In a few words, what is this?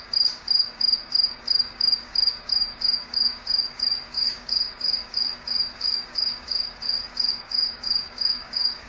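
cricket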